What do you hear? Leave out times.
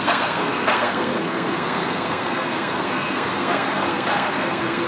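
Chocolate depositor line with biscuit feeder and press running: a steady machine whir.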